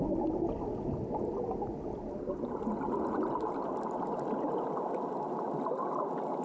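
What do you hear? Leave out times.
Muffled underwater rumble and gurgling of water moving around a submerged camera housing, with faint scattered crackling ticks.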